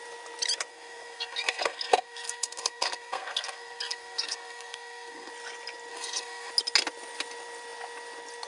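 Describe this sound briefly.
Vegetables being stirred in a cooking pot: a utensil scrapes and clicks against the pot at irregular moments, over a steady hum.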